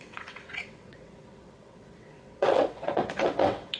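Small plastic cosmetics container handled at close range: a few faint clicks in the first second, then a louder run of clicks and scraping in the last second and a half.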